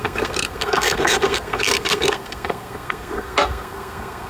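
Hand ratchet clicking in quick runs as it tightens a nylock nut on a bolt through a metal luggage-rack bracket, followed by a few single sharp clicks, the loudest about three and a half seconds in.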